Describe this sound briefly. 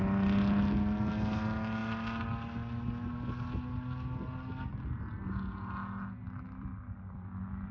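Race car engines accelerating hard around the circuit, more than one at once. Their pitch climbs and drops back at each gear change, several times over.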